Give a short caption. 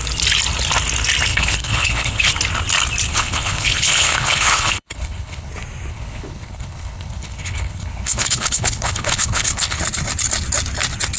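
Water splashing and trickling as two fish are rinsed by hand in a woven bamboo basket.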